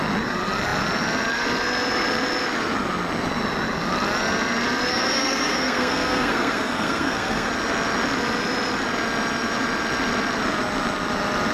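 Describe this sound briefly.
Electric motor and pusher propeller of a Bixler foam RC plane in flight, heard from a camera on board. It gives a steady whining drone whose pitch rises and falls several times as the throttle changes, over a constant rush of airflow.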